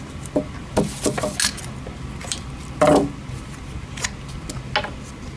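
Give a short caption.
Handling of electrical tape on a wooden arrow shaft: scattered soft clicks and rustles as the tape is wrapped.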